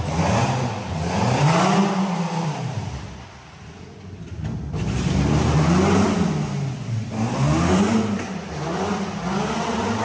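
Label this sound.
car engine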